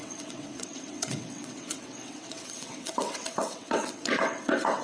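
Wooden spoon scraping thick ground toor dal batter out of a bowl into a steel pot. The first three seconds are soft, then come about seven sharp knocks of the spoon against the bowl and pot in the last two seconds.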